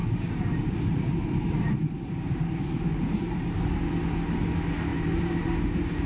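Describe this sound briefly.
103 series electric train running at speed, heard from inside the car: a steady rumble of wheels on rail with the hum of the traction motors and gearing, its pitch drifting slowly.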